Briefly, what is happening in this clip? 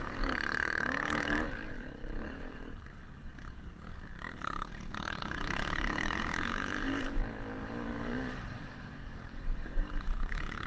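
Motocross bike engine heard onboard, its pitch rising and falling as the rider opens and closes the throttle around the track.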